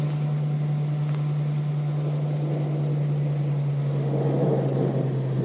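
Thunderstorm with strong wind and heavy rain: a loud, unbroken low rumble under a rushing noise that swells about four seconds in.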